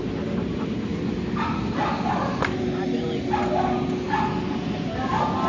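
Dogs yipping and whining in short calls, several brief ones coming in the second half.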